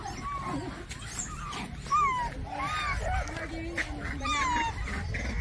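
Monkeys calling: a string of short, squeaky calls that each rise and fall, about half a dozen spread over several seconds.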